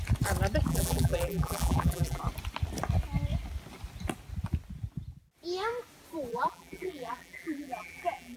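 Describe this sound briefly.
Low wind noise on the microphone, with indistinct voices of adults and children talking.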